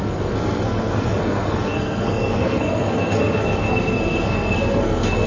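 Steady machine hum and hiss of room equipment, with a strong low mains-type hum. A thin high whine joins a little before halfway and holds, and there are two faint clicks in the second half.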